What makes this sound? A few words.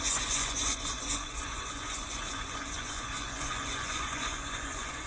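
steam wand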